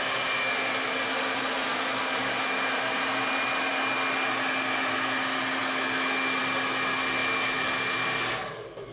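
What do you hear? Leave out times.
Hand-held hair dryer blowing steadily, with a thin high whine over the rush of air.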